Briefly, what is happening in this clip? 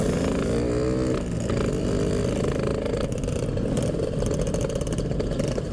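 Two-stroke motorcycle engine under way in traffic, revving up through the gears.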